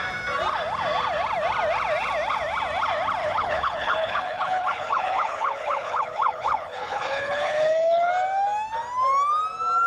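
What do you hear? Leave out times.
Emergency-vehicle sirens from a passing column of fire engines and an ambulance, overlapping and changing pattern.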